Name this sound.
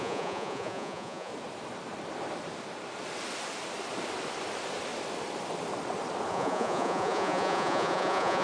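ocean waves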